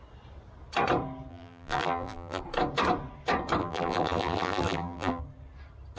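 The starter of a 6BT Cummins diesel cranks the engine over in short, irregular bursts through a makeshift starter connection, spinning it to blow water and gunk out of the cylinders after it sat submerged. The cranking starts about a second in, stops briefly near the end, then starts again.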